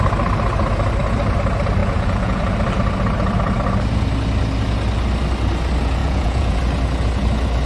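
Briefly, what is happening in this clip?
Scania R450 tractor unit's 13-litre straight-six diesel engine idling steadily.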